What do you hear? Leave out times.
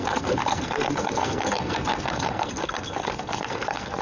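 Hooves of a pair of carriage horses clip-clopping on a paved lane.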